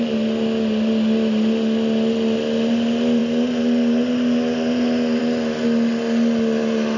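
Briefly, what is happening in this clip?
Diesel pickup truck engine at full throttle, pulling a weight-transfer sled.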